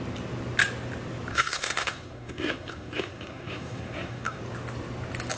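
Crunchy biting and chewing of a crispy dried okra snack, in two bouts of rapid crackly crunches: one about one and a half seconds in and another near the end.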